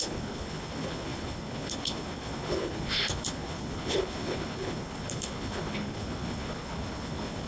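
Computer mouse clicking: four short double clicks, each a quick press and release, spread over a few seconds of near-silent room tone.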